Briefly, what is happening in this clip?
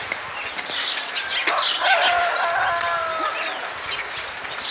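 Outdoor rural ambience with small birds chirping.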